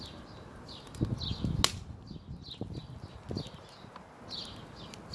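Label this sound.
bird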